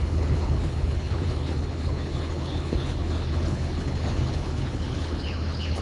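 Vehicle engine running low and steady with road noise while driving. A few short high chirps come through near the end.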